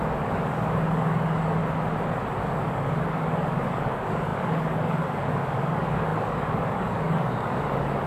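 Steady background noise: an even hiss with a constant low hum underneath.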